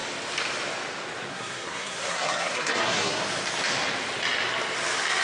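Ice hockey game sounds from the stands: skates scraping the ice and several sharp clacks of sticks and puck over a steady arena din, with spectators' voices calling out.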